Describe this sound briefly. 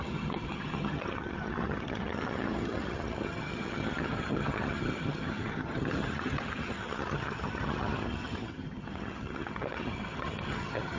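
Riding noise of an Ibis Mojo HD3 full-suspension mountain bike on rocky dirt singletrack: wind buffeting the action camera's microphone over tyre rumble, with sharp clicks and rattles from the bike over rocks.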